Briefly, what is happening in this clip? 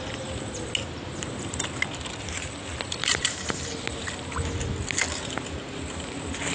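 Handling noise from a spinning rod and reel: about half a dozen sharp, isolated clicks and small knocks.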